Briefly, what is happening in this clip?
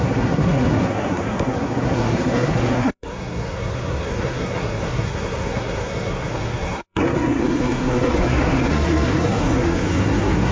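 Car wash machinery running: a steady hiss with a motor hum underneath, heard in three short clips that cut off abruptly, the hum changing pitch at each cut.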